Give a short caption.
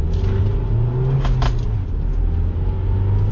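Renault Espace's 2.0-litre turbocharged four-cylinder petrol engine running on the move over steady road rumble.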